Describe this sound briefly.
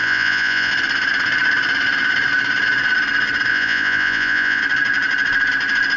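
Yamaha DT 180 single-cylinder two-stroke trail bike engine running under way, its pitch rising and falling repeatedly as the throttle opens and closes, over a steady high-pitched tone.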